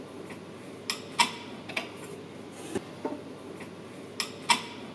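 Long steel rod clinking and tapping inside a Subaru EJ20 boxer engine block as it is worked against a piston's gudgeon pin to drive the pin out. Irregular sharp metallic clicks, about a dozen, the loudest near the end.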